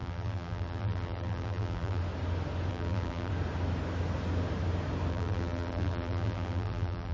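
Semi truck's diesel engine idling, a steady low hum with an even fan-like hiss over it, heard from inside the cab.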